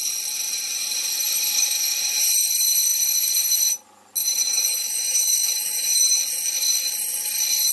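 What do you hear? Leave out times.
Two-wheel bench grinder grinding a flat metal piece held against a running wheel: a loud, shrill, ringing screech.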